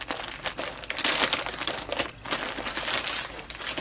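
Clear plastic bag crinkling and rustling in irregular crackles as a braid of roving is pulled out of it, loudest about one and a half seconds in.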